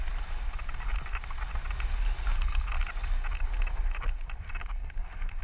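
Wind buffeting the camera microphone as a Santa Cruz Nomad mountain bike runs fast downhill, its tyres rolling over dry dirt and loose rock. The frame and drivetrain rattle and click over the bumps.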